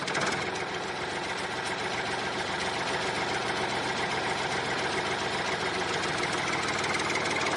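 Tractor engine running steadily with a fast low knock, as if idling. It starts suddenly right at the start and does not change, even across the picture cut.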